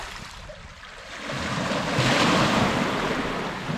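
Small sea waves washing over shoreline rocks and pebbles. One wave swells in from about a second and a half, peaks, then fades away.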